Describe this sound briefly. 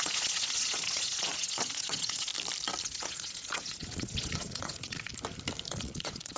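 Curry leaves hitting hot oil with mustard seeds and dried red chillies in a kadai: a sudden loud sizzle that slowly dies down into scattered crackling and popping as the tempering is stirred.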